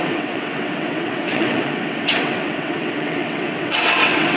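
A metal utensil scraping and clinking in a stainless steel pot of cooked crab, with a few sharper clinks and a longer scrape near the end, over a steady background hiss.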